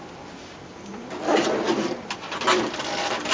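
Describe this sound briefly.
Cardboard lightsaber box being opened.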